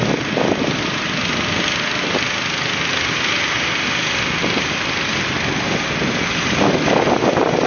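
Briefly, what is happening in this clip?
Small engine of an EZ Mover Turbo motorized shed dolly running steadily under load while pushing a shed, growing gradually louder as it comes closer.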